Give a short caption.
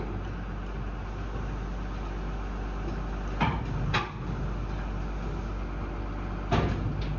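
Crawler rotary drilling rig's diesel engine running steadily as the machine moves slowly on a steel trailer deck.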